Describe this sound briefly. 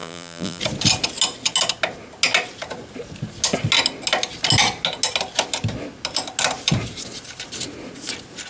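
Hand tools and small metal engine parts clicking and clinking irregularly while the fuel rail fittings and connectors on a Sprinter diesel engine are undone by hand.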